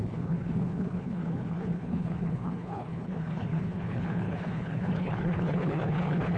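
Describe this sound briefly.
A formation of six aircraft flying overhead, their engines droning steadily.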